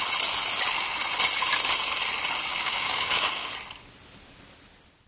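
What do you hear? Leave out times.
Clockwork wind-up mechanism of a 1950s Yoshiya tin Space Dog robot toy running: a steady, high-pitched whirring rattle of spring-driven gears as the toy walks.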